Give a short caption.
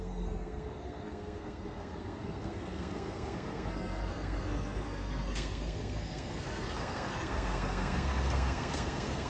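Cummins N14 diesel engine of a loaded International truck running as it hauls sand.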